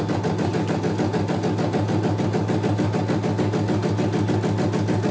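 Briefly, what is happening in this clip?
CNY E900 computerized embroidery machine stitching a design: a fast, steady rattle of needle strokes.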